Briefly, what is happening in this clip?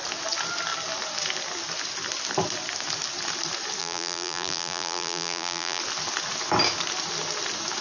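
Pakoda batter of ground leftover rice and gram flour sizzling and crackling as it deep-fries in hot oil in an iron kadai.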